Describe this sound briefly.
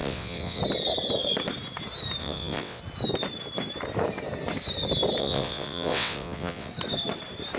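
Fireworks display.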